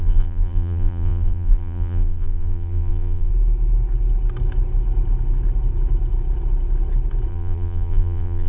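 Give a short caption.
Honda Pioneer 700-4 side-by-side driving along a dirt trail, its single-cylinder engine running with a pitch that rises and falls with speed. A heavy low rumble runs underneath, with scattered short clatters from bumps.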